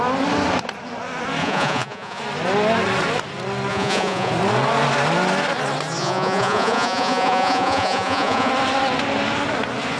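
Several Division 1A rallycross cars racing, their engines revving up and down in pitch through gear changes as they pass. There are a few abrupt breaks in the sound.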